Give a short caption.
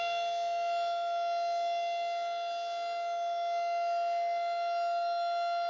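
Federal Signal 2001-DC twelve-port rotating civil defense siren sounding a steady alert tone, a held two-note chord with no rise or fall in pitch. The loudness swells and fades slowly as the rotating horn sweeps toward and away.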